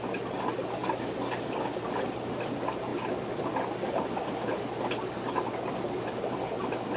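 Green algae water running out of a siphon hose into a jar below, a steady crackling trickle and splash, over a low steady hum.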